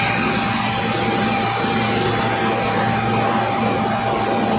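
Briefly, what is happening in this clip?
John Deere T670i Hillmaster combine harvester running while cutting and threshing oilseed rape: a steady machine drone with a constant high whine.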